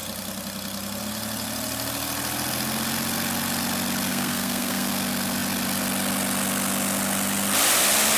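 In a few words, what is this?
airboat engine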